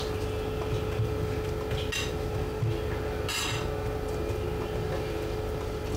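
Wooden spoon spreading and pressing minced-meat filling into a metal tart tin: a few soft knocks and two brief scrapes near the middle, over a faint steady hum.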